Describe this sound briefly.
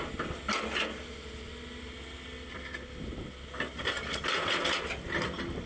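Volvo crawler excavator's diesel engine running under load with a steady whine, while its bucket scrapes and scoops sand and gravel. Gravel rattles and scrapes in two spells.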